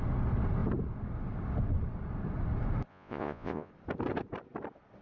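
Wind buffeting the microphone over a low rumble by the water, cutting off suddenly about three seconds in. After that come a few short, faint sounds at a much lower level.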